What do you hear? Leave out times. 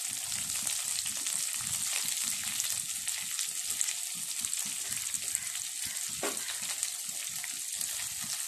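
Freshly added slices of ivy gourd (kovakkai) frying in hot oil in a wok.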